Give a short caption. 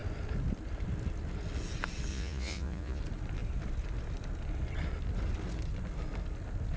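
Wind buffeting the microphone over the low rumble of a Specialized Stumpjumper 6fattie mountain bike rolling along a dirt trail.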